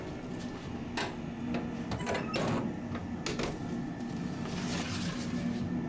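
A metal baking tray being slid into a commercial deck oven: it clatters, knocks and briefly scrapes with a high squeal about two seconds in. A steady machinery hum runs underneath.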